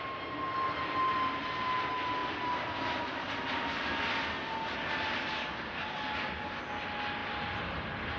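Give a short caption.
Jet aircraft engines going past.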